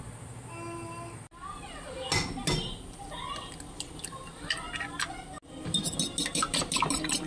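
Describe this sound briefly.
A metal fork beating a raw egg in a ceramic bowl.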